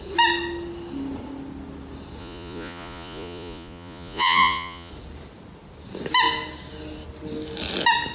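Squeaky plush hedgehog dog toy squeaking: four single short squeaks a couple of seconds apart, then a quick run of squeaks near the end.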